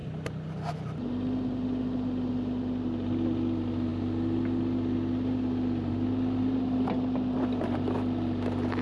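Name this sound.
excavator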